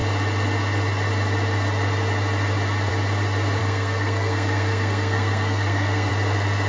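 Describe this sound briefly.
Boxford metal lathe switched on and running steadily with a low hum while turning a lead on a small aluminium stud.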